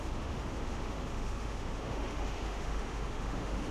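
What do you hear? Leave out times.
Large diesel lorry idling at the kerb alongside, a steady low rumble, mixed with general street traffic noise.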